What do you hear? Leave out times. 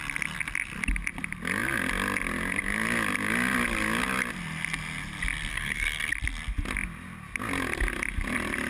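Suzuki RM-Z250 four-stroke single-cylinder motocross engine, heard from on the bike, running under throttle with its pitch rising and falling as the rider accelerates and eases off.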